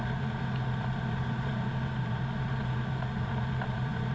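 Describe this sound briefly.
Comco Ikarus C42B ultralight's engine and propeller droning steadily in flight, heard from inside the open-framed cockpit.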